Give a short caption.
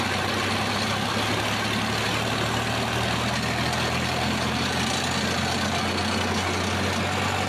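Sonalika 745 tractor's diesel engine running steadily under way, heard from the driver's seat.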